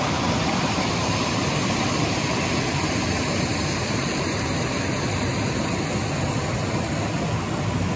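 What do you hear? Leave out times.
Mountain creek rushing over small rock ledges and cascades.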